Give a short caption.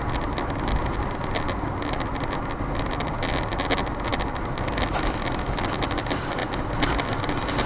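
Steady road and tyre noise from a car on a wet highway, heard through a dashcam inside the car.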